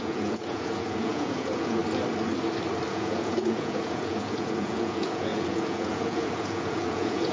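Spice paste (ginger, garlic, chilli and pepper) frying in hot oil in a kadai: a steady sizzle.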